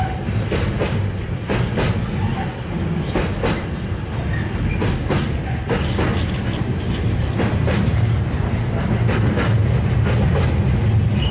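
Freight train of loaded container flat wagons rolling past at low speed: a steady low rumble with irregular clickety-clack as the wheels cross rail joints.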